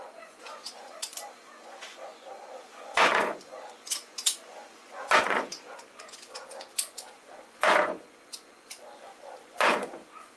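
Four darts striking a dartboard one after another, about two seconds apart, each a sharp thud with a short ringing tail, over a faint background murmur.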